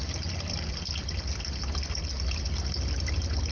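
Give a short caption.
Water trickling and splashing steadily into a small garden fish pond.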